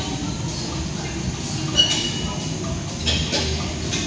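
Steady low rumble of gym room noise, with a short high tone about two seconds in and a light clatter of clicks a little after three seconds.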